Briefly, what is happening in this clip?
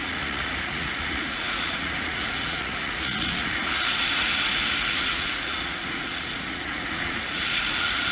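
Jet ski engine running steadily while the craft cruises on open water, with a whine that swells and fades several times.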